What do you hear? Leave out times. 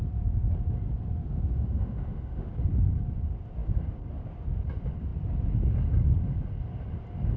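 A train passing through a railway level crossing.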